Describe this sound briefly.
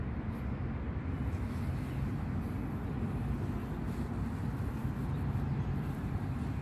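Steady low rumble of distant city traffic.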